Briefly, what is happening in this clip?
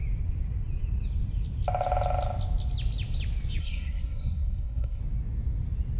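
Great spotted woodpecker drumming on wood.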